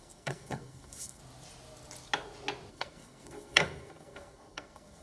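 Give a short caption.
A hand deburring scraper working over a metal part.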